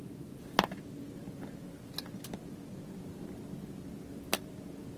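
A few light clicks and taps from handling a plastic glue bottle and a small model part on a cutting mat, about four in all, the loudest about a second in, over a faint steady hum.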